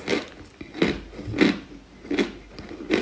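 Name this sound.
clay chewing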